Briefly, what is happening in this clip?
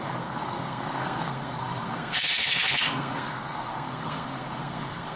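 Eurasian magpies chattering.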